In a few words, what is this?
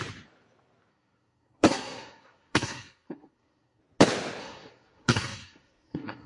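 fireworks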